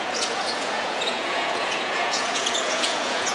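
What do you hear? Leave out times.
Basketball being dribbled on a hardwood court over the steady murmur of an arena crowd.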